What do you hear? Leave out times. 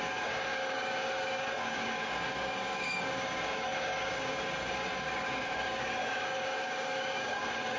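CNC milling machine cutting into an aluminium block with an end mill: a steady, loud cutting and spindle noise with several constant whining tones.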